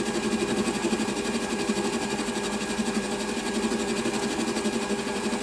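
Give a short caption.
Small metal-turning lathe running, its tool taking an intermittent cut on an off-centre eccentric boss that has not yet cleaned up round. A steady machine hum with a fast, even pulsing.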